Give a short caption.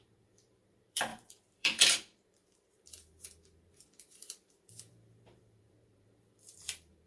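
Clear sticky tape pulled off its roll and torn.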